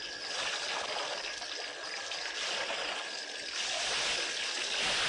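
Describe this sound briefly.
Elephants drinking and splashing at a waterhole: uneven surges of gushing water over a steady hiss and a thin high whine.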